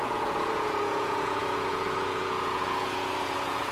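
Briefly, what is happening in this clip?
Three-cylinder outboard motor idling steadily.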